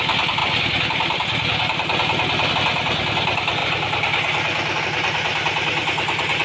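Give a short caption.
Dongfeng S1110 20 HP single-cylinder water-cooled hopper diesel engine running steadily and loudly, with a fast, even beat.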